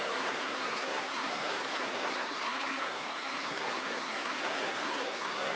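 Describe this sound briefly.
Mountain stream running over rocks: a steady rushing water noise, with a few brief light clinks of a metal ladle on the wok and plate.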